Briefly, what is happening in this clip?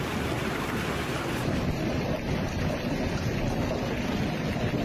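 Hailstorm: hail and rain pelting down onto paving, cars and ground in a dense, steady hiss.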